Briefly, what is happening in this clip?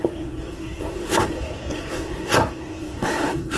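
Kitchen knife chopping onion and Korean zucchini on a wooden cutting board.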